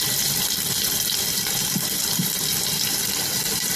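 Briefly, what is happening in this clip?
Chopped ginger and garlic sizzling and crackling in hot mustard oil with cumin seeds in a pressure cooker.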